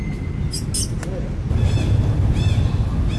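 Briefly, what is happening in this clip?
Wild birds calling.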